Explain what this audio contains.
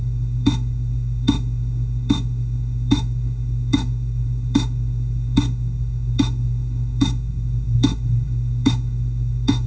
Sound effects > Natural elements and explosions
WATRDrip-Samsung Galaxy Smartphone, CU On Ceramic Plate Nicholas Judy TDC
Water dripping on a ceramic plate.